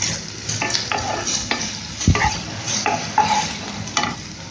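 A wooden spatula stirs and scrapes chopped onions, garlic, ginger and green chillies sautéing in a little oil in a nonstick pan, with a light sizzle and irregular scrapes and clicks. A dull knock comes about halfway through, and a sharp click near the end.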